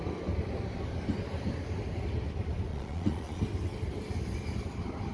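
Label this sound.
train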